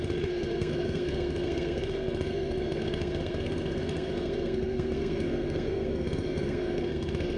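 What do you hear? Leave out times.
Chainsaw running at steady full throttle, cutting into the base of a large oak trunk.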